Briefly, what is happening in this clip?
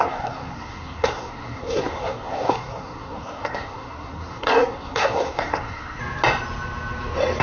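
Fried rice sizzling in a nonstick frying pan while a wooden spatula stirs and scrapes it.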